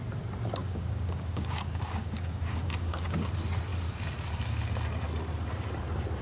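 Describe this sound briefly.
Plastic water jugs being handled, a few light clicks and knocks of plastic, over a steady low rumble.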